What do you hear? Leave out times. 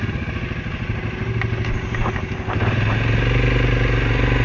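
Suzuki KingQuad 750 ATV's single-cylinder engine running under way along a dirt trail.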